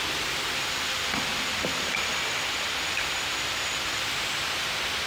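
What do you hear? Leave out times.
Weight plates being handled on the sleeve of a barbell: four short clinks close together, over a steady hiss.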